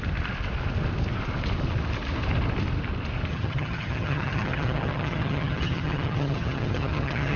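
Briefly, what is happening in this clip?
Wind buffeting the microphone on a moving trail ride, a steady low rumble, with scattered small clicks and rattles from riding over rough dirt trail.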